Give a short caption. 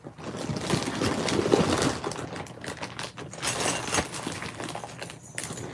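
Rummaging through a pile of metal costume jewelry.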